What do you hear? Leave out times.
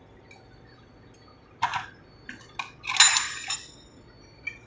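Metal clinks and clatter from a vacuum contactor's steel frame and parts being handled and shifted: a few separate clinks.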